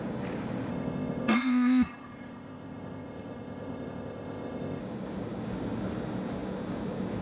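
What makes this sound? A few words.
beep test signal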